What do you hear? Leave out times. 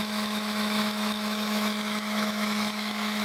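Electric orbital (mouse) sander running steadily with its pad pressed against a balsa wood body: a constant motor hum under an even sanding noise, without a break.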